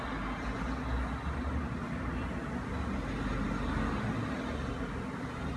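Steady low hum of background room noise with no distinct events.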